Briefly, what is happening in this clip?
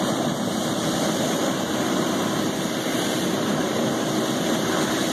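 Fire engine's diesel running steadily at pumping speed to supply the hose lines, a constant engine drone with a steady hum.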